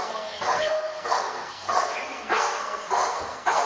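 Police dog barking over and over at a steady pace, about three barks every two seconds, as it works the decoy in bite training.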